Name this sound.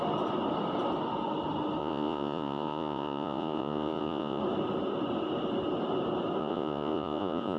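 metro train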